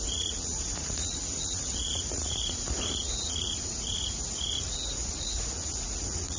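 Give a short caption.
Insects, such as crickets or cicadas, keep up a steady high-pitched drone.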